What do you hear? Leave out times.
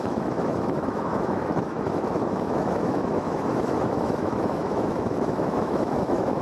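Steady road noise of a car cruising at highway speed on a concrete freeway: tyre noise and wind rush, even throughout.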